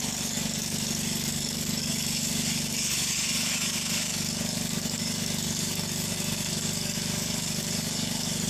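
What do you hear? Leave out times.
The petrol engine of a Tielbürger walk-behind weed brush runs steadily while its rotating wire brush scrapes weeds and grit out of the joints between paving stones with a hissing, rasping noise.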